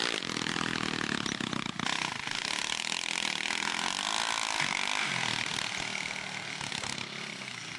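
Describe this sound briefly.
Yamaha Raptor 660 quad's single-cylinder four-stroke engine being ridden hard on a dirt track. It revs up and drops off again and again, with several louder surges.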